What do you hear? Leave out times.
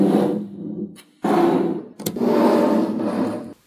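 Small magnetic balls rattling and clicking against one another in two long runs, with sharp single clicks among them.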